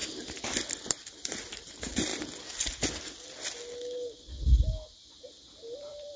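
Dry twigs and leaf litter crackling and snapping as someone pushes through woodland undergrowth on foot, with a low thump about four and a half seconds in before it goes quiet.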